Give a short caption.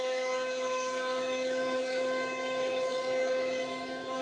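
CNC router spindle whining at a steady pitch as its cutter carves grooves into a wooden door panel, with the hiss of wood chips under the whine.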